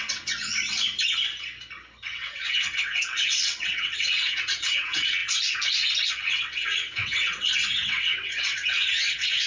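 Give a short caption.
Pet budgerigars chattering: a continuous warble full of short sharp chirps and squawks.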